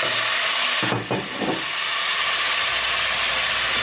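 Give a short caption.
Blended tomato, onion and garlic purée hitting hot oil in a pot, sizzling loudly with a steady hiss.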